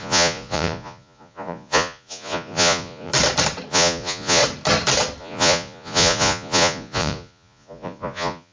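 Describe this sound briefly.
Brunsviga pinwheel mechanical calculator being cranked by hand.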